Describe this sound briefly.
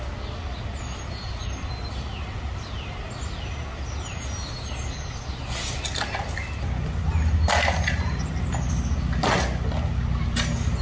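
Bungee ball being kicked by an Asian elephant and knocking about on its elastic cord.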